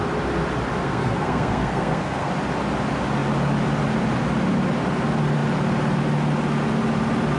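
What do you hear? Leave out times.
Engine and tyre noise of traffic heard from inside a moving car.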